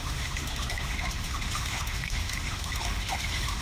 Sheridan Ave, Iowa City, IA, USA Longellow Trailhead, Ralston Creek - A Gurgling Eddy of Ralston Creek, Iow City, IA
This is a brief recording of the Ralston Creek, which cuts through Iowa City. This is near the Longfellow Trailhead off of Grant Street and Sheridan Avenues. Notice the faint sounds of hammering in the distance to the east. I recorded about a foot above the the eddy using a Tascam DR100 MKiii. This recording was captured on a crisp, Indian Summer day with a slight westerly breeze.